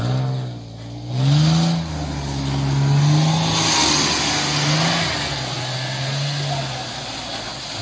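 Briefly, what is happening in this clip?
Off-road 4x4's engine revving hard again and again as it pushes through deep snow.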